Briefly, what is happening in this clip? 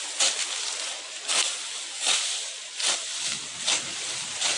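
Long-handled hoe chopping and scraping through grass and weeds into dry, hard soil: about ten short, scratchy strokes at a steady working pace.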